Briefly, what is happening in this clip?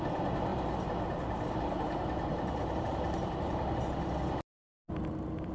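Train running, heard from inside the carriage as it crosses a steel truss bridge: a loud, steady rumble of wheels on rail with a constant low hum.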